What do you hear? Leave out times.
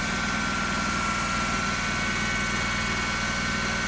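A machine running steadily: an even low hum with a thin, steady whine above it, unchanged throughout.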